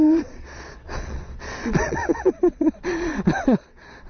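Men's voices in short exclamations and breathy vocal sounds, with wind rumbling on the microphone.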